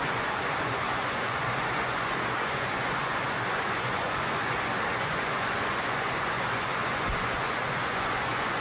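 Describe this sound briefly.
Steady rushing ambient noise with no bird calls or other distinct events.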